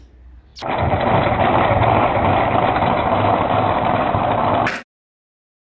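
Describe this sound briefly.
A string of short, abruptly cut clips of small-machinery noise, with brief silent gaps between some of them.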